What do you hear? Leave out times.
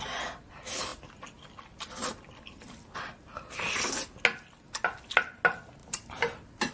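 Close-miked eating of spicy instant noodles.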